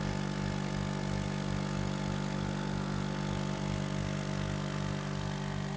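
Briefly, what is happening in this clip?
Small 650–850 watt two-stroke petrol generator running steadily under the load of a 600-watt oil-filled heater, purring evenly with no knock from the big end or piston: a sign that the engine is mechanically sound.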